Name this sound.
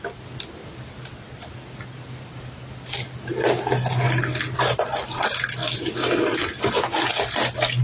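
packaging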